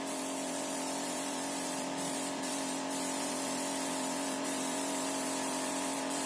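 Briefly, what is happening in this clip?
Portable piston air compressor running with a steady hum.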